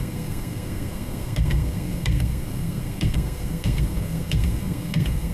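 One computer key pressed over and over, about seven separate taps roughly two-thirds of a second apart, starting a little under one and a half seconds in. Each press of the X key steps a video tracker back one frame.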